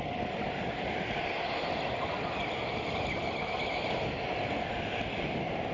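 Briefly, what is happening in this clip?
Onboard sound of a Biz Karts Eco Electric NG1 electric go-kart driven at racing speed: the electric drive motor whining steadily, its higher tones rising and falling with speed, over loud rumbling noise of wind and tyres on the track surface.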